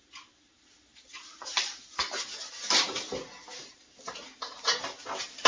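Scattered small clicks, scrapes and knocks of hand-tool work on the metal parts of a Shopsmith Model 510 headstock, starting about a second in, with a sharp click about one and a half seconds in and the loudest scrape near the end.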